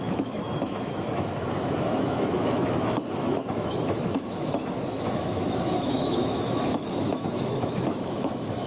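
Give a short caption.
Narrow-gauge Double Fairlie steam locomotive 'David Lloyd George' pulling away.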